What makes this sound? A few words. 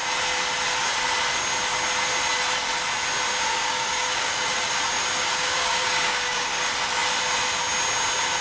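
CNC router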